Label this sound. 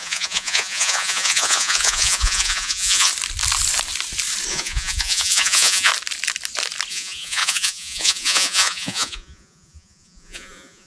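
crinkling material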